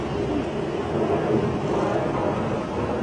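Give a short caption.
Steady roar of a burning bus's flames, an even rushing noise that holds constant throughout.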